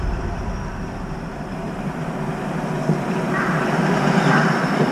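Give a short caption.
Steady road traffic noise from the street below.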